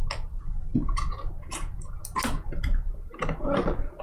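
Scattered light clicks and taps of hands handling small items on a tabletop, several sharp ticks a few tenths of a second apart.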